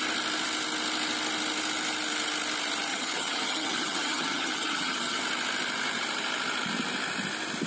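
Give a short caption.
Komatsu PC78US-11 compact hydraulic excavator's diesel engine running steadily as the machine digs and dumps rocky soil.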